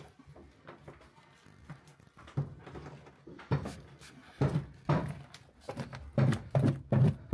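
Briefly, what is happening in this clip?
A paddle beating thick egg-white and sugar walnut halva in a steel bowl.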